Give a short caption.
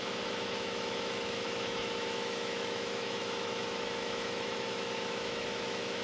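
CNC milling machine cutting 6061 aluminum with an end mill under flood coolant: a steady machine whine with several held tones over the hiss of coolant spray.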